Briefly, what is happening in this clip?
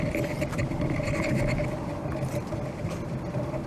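A steady engine-like hum with a low rumble, under scattered small clicks and rustles of paracord being wrapped around wooden poles for a tripod lashing.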